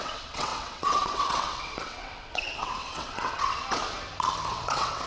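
Pickleball paddles striking a plastic pickleball in a fast doubles rally: a string of sharp, irregularly spaced pops, each ringing briefly in a large indoor hall.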